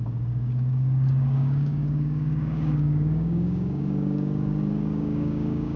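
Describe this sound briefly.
Chevrolet Blazer's engine and exhaust under way.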